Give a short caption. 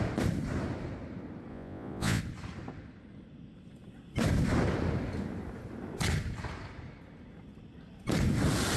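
7-inch canister firework shells launching and bursting overhead.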